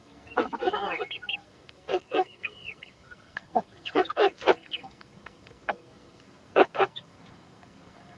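A flock of chickens feeding on bare ground: a scattered run of short, sharp pecking taps and clucks, with chicks giving short arched peeps now and then. The sounds thin out near the end.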